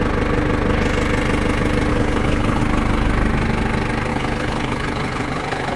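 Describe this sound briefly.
Toyota Land Cruiser 40-series engine idling steadily, heard from underneath at the exhaust pipe.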